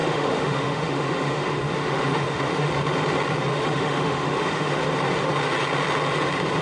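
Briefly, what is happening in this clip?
Jeweller's blowpipe torch: a gas flame kept going by steady breath blown through the mouthpiece, a continuous rushing hiss.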